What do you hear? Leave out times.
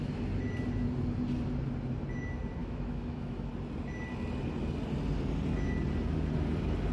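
Panasonic CS-S10HKP inverter split air conditioner indoor unit running with a steady low rumble, noisy because its blower is stuck.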